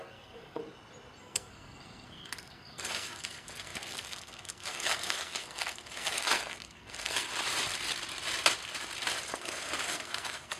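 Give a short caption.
A couple of sharp metal clicks from snap ring pliers working at the mower's axle and pinion gear.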